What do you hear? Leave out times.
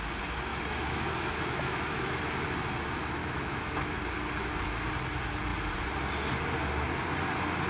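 Heavy diesel engines of a crawler bulldozer and a loaded dump truck running steadily.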